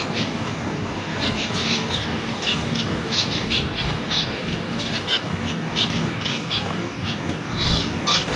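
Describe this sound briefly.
Caged zebra finches calling.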